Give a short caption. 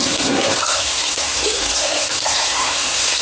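Battered onion pakoras deep-frying in mustard oil in a cast-iron pan: a steady sizzle with scattered small crackles and pops.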